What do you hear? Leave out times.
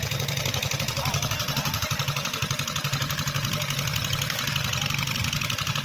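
Engine of a generator-driven high-pressure washing pump running steadily at a constant speed.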